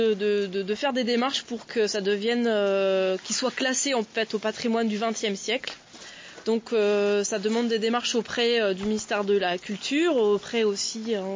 Centre Hospitalier de l'Aigle, Rue du Docteur Frinault, L'Aigle, France - Bâtiments André Wogenscky
Visite des bâtiments de l'architecte André Wogenscky au centre hospitalier de l'Aigle, Zoom H6 et micros Neumann